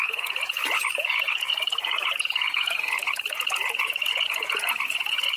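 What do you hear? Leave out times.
Evening chorus of frogs and toads calling.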